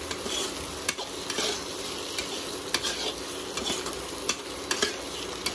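Spiced potato pieces frying and sizzling steadily in a pan while a perforated metal spatula stirs them, its edge clicking and scraping irregularly against the pan.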